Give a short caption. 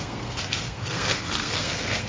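Garden hose water spray hissing steadily, with irregular patters as the water hits the grass and leaves.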